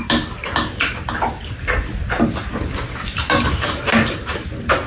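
Close-up eating sounds of two people sharing stir-fried fish cakes: chewing and mouth noises, with scattered sharp clicks of spoons and chopsticks against bowls and the pan.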